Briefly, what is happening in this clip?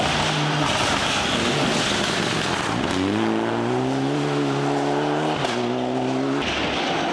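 Rally cars at full speed on a special stage, one after another: engines revving hard and climbing in pitch, dropping back at each upshift, with tyres sliding and scrabbling on the loose, dusty surface through the corners.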